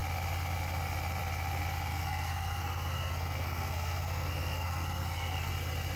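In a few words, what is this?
car engine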